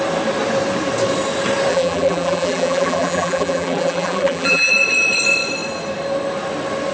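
An automatic pipe flange welding machine running: a steady hum over a hissing noise, with a brief higher whine about four and a half seconds in.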